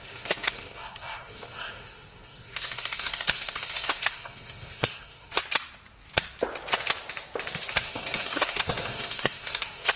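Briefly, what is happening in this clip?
Airsoft guns firing again and again: many sharp cracks, some single and some in quick rapid-fire bursts.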